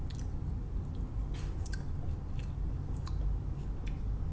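A person chewing a fresh marigold petal close to the microphone: irregular soft, wet crunching clicks, about six over the few seconds, over a steady low rumble.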